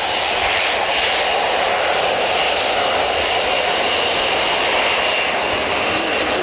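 Airbus A400M's four Europrop TP400 turboprop engines running steadily while the aircraft rolls along the runway. A steady high whine sits over the propeller noise from about one and a half seconds in.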